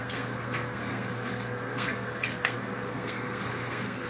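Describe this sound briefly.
Water running steadily into a bathtub from the tap and shower hose, with a steady hum under it and a few light knocks.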